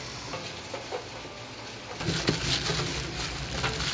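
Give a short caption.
Gimbap prep sounds: plastic-gloved hands mixing seasoned rice in a steel bowl over a steady hiss, with sharp clicks and knocks of utensils and steel containers.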